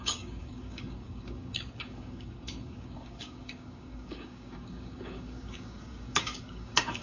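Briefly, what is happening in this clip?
Spoons and plates clinking and tapping irregularly during a meal, scattered sharp clicks over a steady low hum.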